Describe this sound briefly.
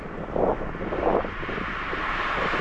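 Honda Odyssey minivan approaching along the road, its tyre and road noise building steadily louder as it nears.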